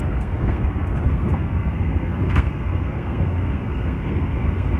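Running noise of a passenger train at speed, heard from inside the carriage: a steady low rumble of wheels on the rails, with one sharp click about two and a half seconds in.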